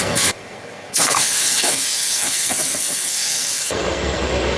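The last two strokes of a brush scrubbing the charred plywood surface, then after a short gap a steady hiss for about three seconds, followed by a faint low hum.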